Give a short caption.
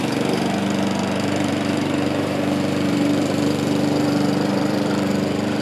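A Honda self-propelled walk-behind lawn mower's engine running steadily under load.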